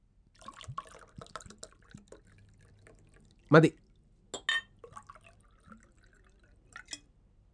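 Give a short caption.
A drink poured from a glass bottle into a drinking glass, the liquid splashing in patches, with sharp clinks of glass against glass.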